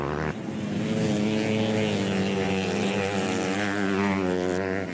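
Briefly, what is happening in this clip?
Several dirt bike engines racing on a dirt track, revving hard with their pitch repeatedly climbing and dropping as riders open and close the throttle, sometimes overlapping as bikes pass.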